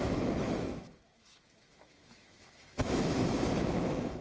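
Hot-air balloon's propane burner firing in two blasts: a roar that cuts off about a second in, then starts again suddenly about three seconds in and runs for about a second and a half.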